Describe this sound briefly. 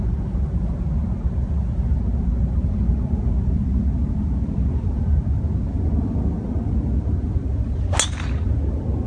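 A driver's clubhead striking a golf ball off the tee.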